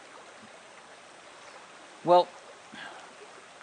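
Shallow river running over rocks, a steady, even rush of water.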